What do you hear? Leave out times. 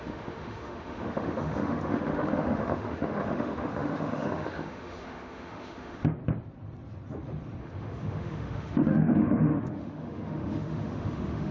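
Aerial fireworks shells bursting.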